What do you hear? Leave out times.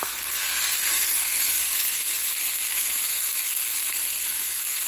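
Diced raw chicken breast sizzling as it fries in hot oil in a skillet, a steady hiss.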